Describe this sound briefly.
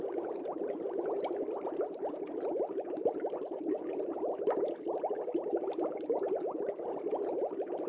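Air bubbles rising and breaking in an aquarium: a steady, continuous bubbling made of many small pops.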